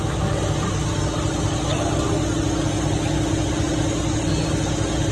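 An engine or machine running steadily, with a constant hum over a low rumble.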